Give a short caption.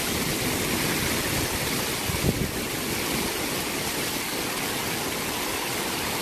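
Heavy rain falling in strong wind: a steady rush of downpour, with wind buffeting the microphone.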